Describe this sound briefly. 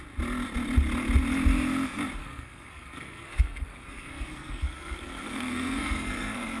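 Motocross bike's engine heard on board, revving up and falling back again and again as the rider accelerates and shifts around the track. Wind rumbles on the microphone and there are sharp knocks from the rough ground.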